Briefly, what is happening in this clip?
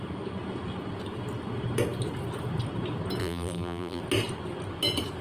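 Close-miked eating of creamy carbonara pasta: soft wet mouth and chewing sounds.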